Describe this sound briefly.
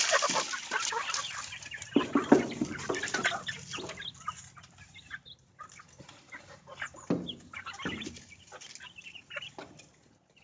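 A flock of chickens clucking close by.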